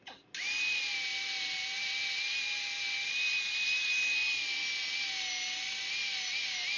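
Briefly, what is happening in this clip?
Handheld angle grinder running on a plywood template.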